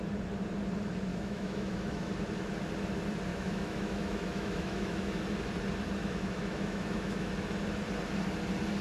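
Tractor engine running steadily at an even speed, a constant drone with no change in pitch.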